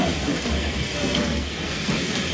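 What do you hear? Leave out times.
Low rumble and clatter of a railway carriage running along the track, heard from inside the coach, with faint chatter of other passengers.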